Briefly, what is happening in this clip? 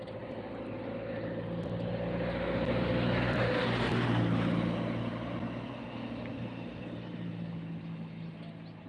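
A heavy road vehicle driving past.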